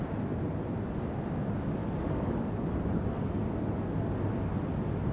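Steady wash of waves and sea water inside a sea cave, heard from aboard a small boat moving through it.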